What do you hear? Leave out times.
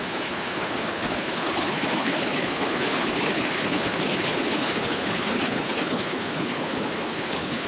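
Steady, loud rush of water around a river-rapids raft ride: the river churning past the raft, with spray and falling water.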